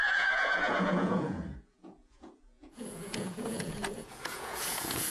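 A horse whinnies once, loud, its pitch sliding down over about a second and a half. After a short gap, a busier stretch of clicks and hiss takes over.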